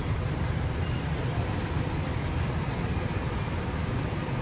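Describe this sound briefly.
Engines of Yutong coaches passing at low speed, a steady low rumble.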